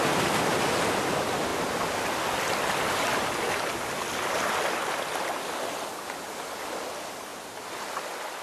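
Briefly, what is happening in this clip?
Sea waves washing up a sandy beach.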